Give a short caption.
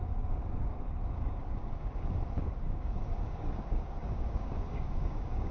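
Suzuki motorcycle's engine running steadily while riding along a road, mixed with rushing wind noise.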